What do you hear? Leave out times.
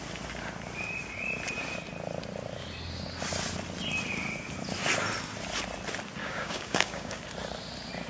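Domestic cat purring steadily while being stroked, with short chirping calls now and then.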